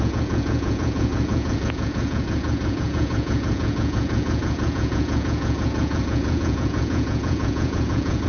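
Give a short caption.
Boat engine running steadily, an even throb with no change in speed.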